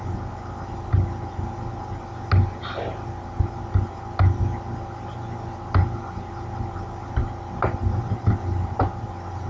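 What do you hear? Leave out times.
Computer mouse clicking.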